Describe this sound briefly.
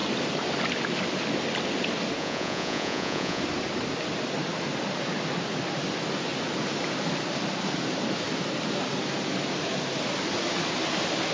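Steady rush of a shallow stream running over rock slabs, with a small cascade spilling between boulders.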